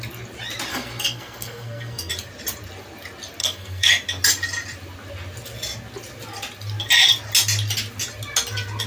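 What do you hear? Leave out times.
Spoons and forks clinking and scraping on plates as several people eat, with scattered sharp clinks.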